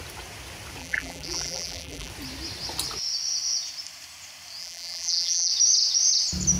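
Small birds chirping and twittering in quick high-pitched runs, faint at first and louder near the end.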